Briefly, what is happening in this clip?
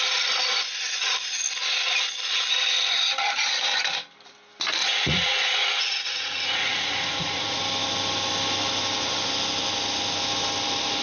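A band saw cutting through a wooden strip.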